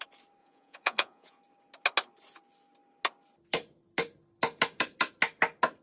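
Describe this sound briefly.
Wooden mallet knocking glued dowels into holes in a timber workbench frame.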